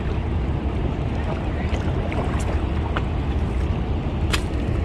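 Steady low wind rumble with a few faint, sharp clicks as a wire-mesh crab trap is hauled up out of the sea on its rope.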